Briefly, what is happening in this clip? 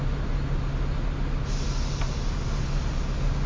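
Double-decker diesel bus heard from inside on its upper deck: the engine runs steadily.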